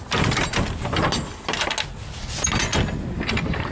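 A series of sharp knocks and clunks from the rear swing doors of a semi-trailer as their lock-rod handle and doors are worked open.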